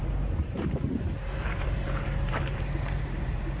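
Steady low mechanical hum, with a short gust of wind noise on the microphone about a second in.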